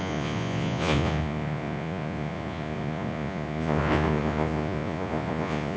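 Cabin sound inside a JR 205 series electric commuter car: a steady low hum from the car's equipment, with two short noisy bursts, about half a second in and again around three and a half seconds in.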